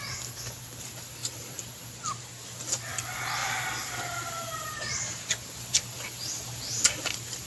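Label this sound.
rooster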